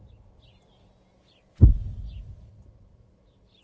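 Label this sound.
film score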